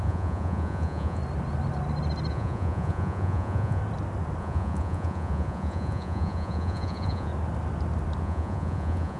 drips from melting ice on the Elbow river in Calgary
21 April, ~21:00